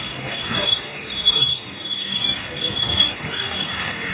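Street traffic: a water tanker truck and motorbikes rolling past, with a low rumble and a high squeal that keeps breaking off and coming back every half second or so.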